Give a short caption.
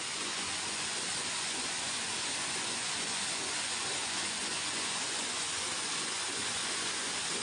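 Waterfall pouring into a rock pool.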